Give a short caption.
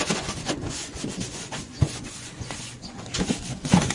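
A cloth rag wiping and rubbing over a freshly sanded, rusty corrugated galvanized iron roof sheet in uneven scuffs and knocks, clearing off the rust dust left by sanding.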